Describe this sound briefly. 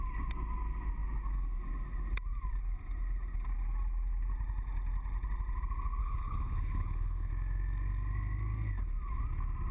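Motorcycle engine running under way.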